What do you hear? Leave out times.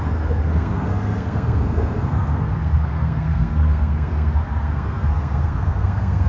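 Subaru Outback's 2.5-litre flat-four boxer engine pulling the car up a dirt slope: a steady low rumble that barely changes.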